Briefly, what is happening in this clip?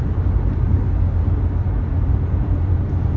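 A car travelling on a freeway: a steady, loud, low rumble of road and engine noise that does not change.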